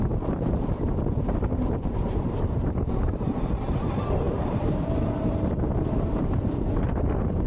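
Passenger train running at speed, heard from an open door: the steady rumble and clatter of the coach on the rails mixed with heavy wind on the microphone. A faint steady tone sounds for a second or two about halfway through.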